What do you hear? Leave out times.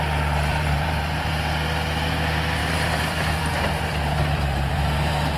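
Bobcat 864 track skid steer's 73 hp diesel engine running steadily while the machine digs into a dirt pile and drives off, its engine note shifting up and down several times as it works.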